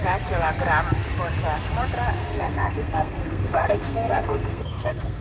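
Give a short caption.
Background voices of several people talking at some distance, over a steady low rumble.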